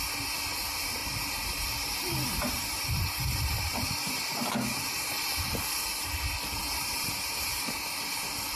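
Small 15-inch gauge steam locomotive hissing steadily as steam blows off from the top of the engine, with low rumbling as it is pushed round on a turntable. A single sharp knock comes about four and a half seconds in.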